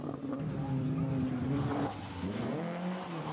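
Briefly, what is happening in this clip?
A string of rally cars driven flat out one after another, among them a Renault Clio, a historic Opel Kadett GT/E and a Citroën DS3. Engines rev up and drop back again and again through gear changes, with some tyre squeal.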